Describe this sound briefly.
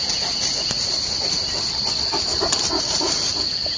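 Steady high chirring of crickets, with a few faint low grunts from wild boars feeding in the meadow.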